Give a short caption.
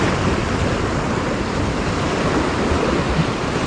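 Ocean surf washing over coastal rocks, with wind on the microphone.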